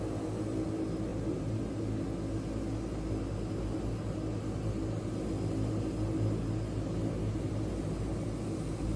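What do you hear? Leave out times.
The floatplane's Pratt & Whitney PT6A turboprop engines and propellers are running steadily, heard from inside the cabin.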